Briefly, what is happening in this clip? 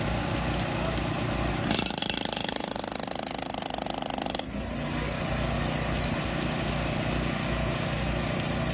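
WIPIN handheld hydraulic breaker hammering its chisel into concrete pavement.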